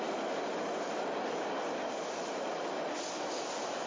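MBTA Orange Line subway train pulling out of an underground station: a steady, loud rumble and clatter of wheels on rail.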